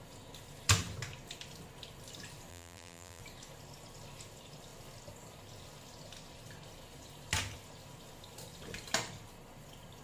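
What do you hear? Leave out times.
Kitchen tap running a thin stream into a stainless-steel sink while mussels are rinsed under it, with several sharp clacks at irregular intervals as the shells and scissors are handled.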